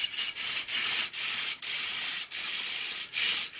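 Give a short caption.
Wood on a woodturning lathe being worked by a tool held against the spinning block.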